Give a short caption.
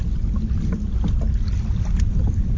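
Wind and water rumbling around a fishing kayak on open lake water, with a few knocks of gear against the hull.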